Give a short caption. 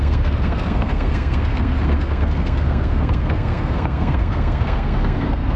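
The Matheran toy train, a narrow-gauge diesel locomotive hauling coaches, runs past close by with a loud, steady rumble.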